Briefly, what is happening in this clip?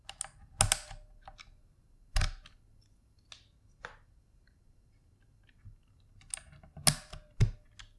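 Keycaps being pulled one at a time with a wire keycap puller from a Redragon Kumara K552 with clicky blue switches.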